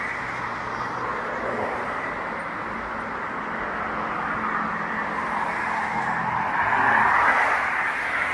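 Steady road traffic: the hiss of car tyres on the road, growing louder about six and a half seconds in as a vehicle passes close, then easing off.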